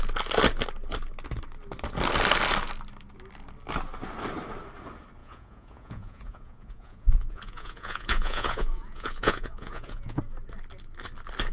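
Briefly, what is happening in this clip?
Cellophane trading-card pack wrappers being torn open and crinkled by hand, in irregular crackling bursts.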